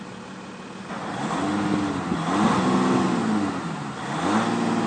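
3.0-litre V6 EcoDiesel engine of a 2014 Jeep Grand Cherokee, heard with the hood open, being revved from about a second in. Its pitch climbs and falls back about three times.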